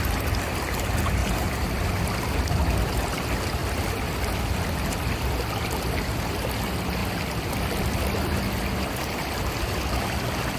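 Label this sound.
creek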